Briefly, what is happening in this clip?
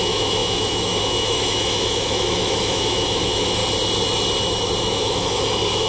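Boeing 777-200ER's twin turbofan engines running together during a ground run-up.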